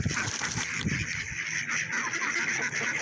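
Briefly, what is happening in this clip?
A large flock of domestic mallard-type ducks quacking, many overlapping quacks in a dense, continuous chorus.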